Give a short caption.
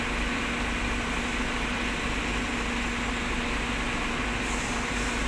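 Diesel dump truck engines running with a steady drone while a reversing alarm beeps at an even pace.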